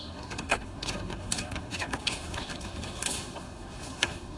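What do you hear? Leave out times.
Irregular small metallic clicks and taps as a bolt and nut are handled and fitted by hand through a steel mounting bracket on a plastic radiator fan shroud.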